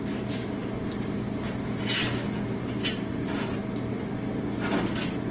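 A hand handling dry thatch on the test tunnel: three short, soft rustles, the loudest about four and a half seconds in, over a steady low hum.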